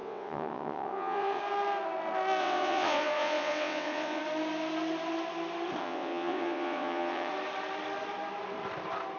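Two Ferrari FXX K EVO V12 engines running hard as the cars pass close, the pitch dropping sharply about three seconds in as they go by. Afterwards the engines' notes slide slowly lower as the cars move away through a corner.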